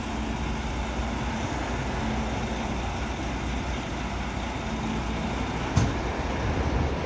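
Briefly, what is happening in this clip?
Front-loader garbage truck's diesel engine running at low speed as it creeps up to a dumpster and lowers its lift arms.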